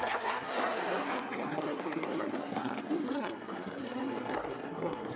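Panavia Tornado IDS's twin RB199 turbofans in afterburner on a full-power flypast: loud, crackling jet noise.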